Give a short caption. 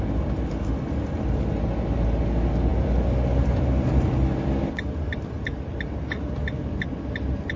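Camper van's engine and road rumble heard from inside the cab while driving slowly.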